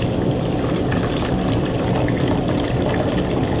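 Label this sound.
pouring water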